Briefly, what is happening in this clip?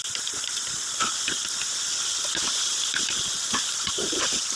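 Batter fritters of squash, cabbage and sausage shallow-frying in hot oil in a pan: a steady sizzling hiss with frequent sharp popping crackles.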